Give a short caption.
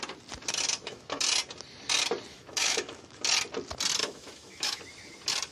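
Hand socket ratchet clicking in repeated short runs, stroke after stroke, as 10 mm nuts and bolts are backed off, with brief pauses between runs.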